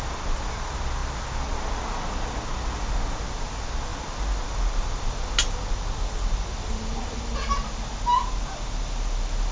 Dorridge, West Midlands, UK - Garden 15
3 minute recording of my back garden recorded on a Yamaha Pocketrak